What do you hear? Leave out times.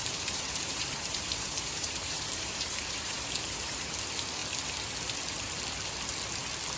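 Heavy rain falling hard and steadily onto a flooded lawn and puddles: a dense, even hiss of drops splashing into standing water.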